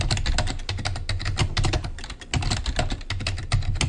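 Fast typing on a computer keyboard: a quick run of keystrokes, many per second, with a dull thud under each. This is a password being typed and entered at the SSH and sudo password prompts.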